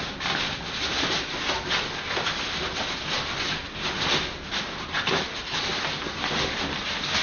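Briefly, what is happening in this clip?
Nylon backpack and pouches rustling as they are handled and packed.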